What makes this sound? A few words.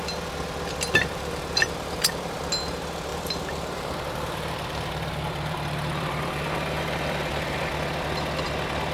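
tractor engine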